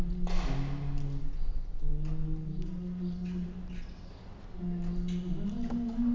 Buzludzha, Bulgaria, inside hall - Buzludzha, Bulgaria, large hall 5 humming
Stephan A. Shtereff is humming some tunes worker's songs, next to the wall, the microphones again on the other side of the hall, the acoustics is still working very well...
Стара Загора, Бългaрия, July 2019